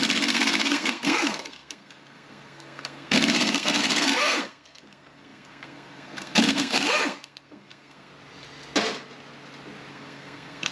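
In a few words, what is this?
impact wrench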